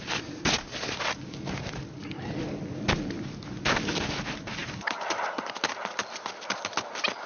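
Boot kicking into packed snow to dig a hollow down to the ground: a few irregular crunching thuds in the first four seconds, then lighter, rapid crunching and scraping of snow.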